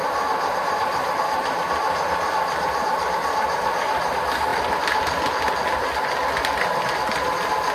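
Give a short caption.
Gauge 1 model crane train running along the track: a steady mechanical whirr with a constant high hum, and light clicks from the wheels on the rails.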